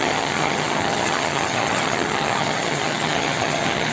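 A hailstorm: hail and rain coming down hard on a paved street, a dense, steady patter.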